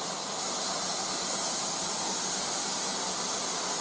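Steady, loud hiss of steam from the rebuilt Bulleid Merchant Navy class steam locomotive 35028 Clan Line, with a faint low hum under it.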